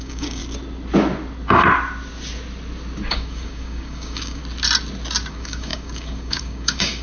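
Kitchenware clinks against a stainless steel pot: two sharp knocks with a short ring about one and a half seconds in, then scattered lighter clicks as a spoon stirs quinoa in the pot, over a low steady hum.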